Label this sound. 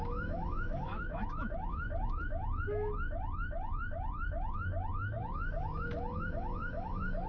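ambulance siren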